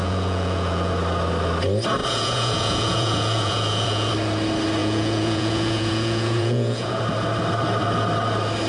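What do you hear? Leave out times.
Audi S3's turbocharged 2.0-litre four-cylinder heard close up through an APR carbon fibre open air intake: a loud induction and engine sound whose pitch climbs with the revs and drops sharply several times.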